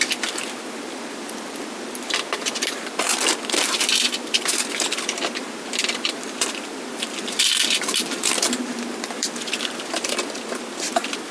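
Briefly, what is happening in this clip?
Hard plastic toy playset parts being handled and fitted together: irregular clicks, clacks and rattles of plastic pieces snapping into place and knocking against each other.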